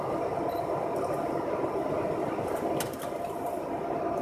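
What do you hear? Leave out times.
Steady road noise of a car heard from inside the cabin: tyres on a wet highway and the engine running at cruising speed, with a few faint clicks.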